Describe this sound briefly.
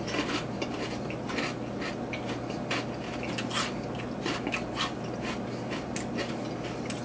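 Metal spoon clinking and scraping against a bowl of cereal and milk, with chewing of crunchy frosted corn flakes between spoonfuls: many short, irregular clicks over a steady low hum.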